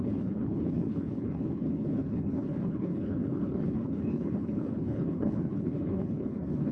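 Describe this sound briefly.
Steady engine and airflow noise inside the cabin of a Boeing 737-800 climbing after take-off, its CFM56-7B turbofans running at climb power; a deep, even rush with no breaks.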